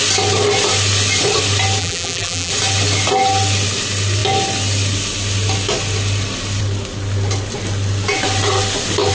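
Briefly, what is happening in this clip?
Sliced onions sizzling in hot oil and ghee in a pressure cooker while a metal spatula stirs them, knocking and scraping against the pot at irregular moments with a short metallic ring.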